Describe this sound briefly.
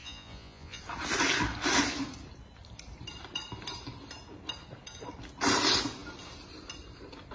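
Chopsticks clicking and scraping against a ceramic plate as rice is scooped up and eaten, with a few louder bursts of eating noise scattered through.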